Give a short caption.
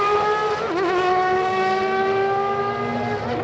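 Ferrari Formula 1 car's engine revving hard as it accelerates through the gears: a high, rising scream that drops sharply at each upshift and climbs again, over and over.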